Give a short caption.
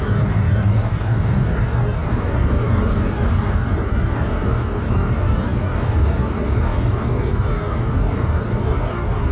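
Car driving on snow-covered roads, heard from inside the cabin.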